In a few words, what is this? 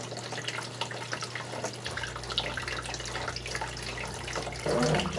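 washing machine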